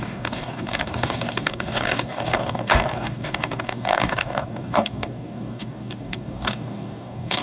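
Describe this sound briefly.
Sharp plastic snaps and crackles as a clear plastic lid is pried off a takeout food container.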